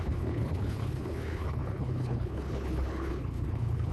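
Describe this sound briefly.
Kawasaki KLX 140 dirt bike's single-cylinder four-stroke engine running as it is ridden, its note stepping up and down with the throttle.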